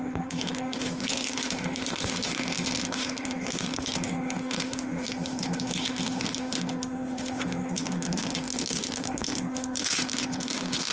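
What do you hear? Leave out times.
A KitKat bar's red wrapper being torn open and its silver foil inner wrap crinkled and peeled back.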